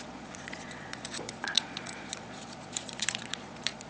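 Crinkly wrapper of a twist-wrapped hard candy being untwisted and opened by fingers: faint, scattered crackles, a couple of louder ones partway through.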